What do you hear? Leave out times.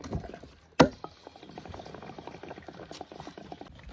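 Clicks and knocks of a plastic gas can being handled at a mini bike's fuel filler.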